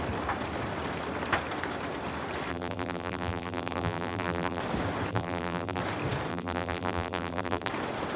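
Steady rain, with scattered louder drops tapping now and then.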